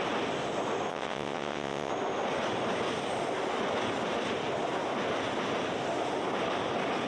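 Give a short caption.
Freight train of container wagons rolling past at close range.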